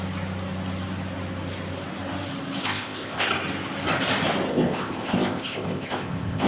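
Steady drone of diesel engines from a hydraulic excavator and dump truck. From about two and a half seconds in come loud irregular clattering and rumbling, most likely rock muck from the excavator bucket tumbling into the dump truck's steel bed.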